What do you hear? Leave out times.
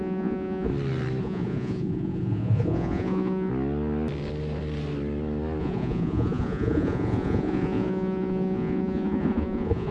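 Pit bike's small single-cylinder four-stroke engine, heard on board while racing: it revs up and drops back over and over as the rider works the throttle and shifts through the corners and straights.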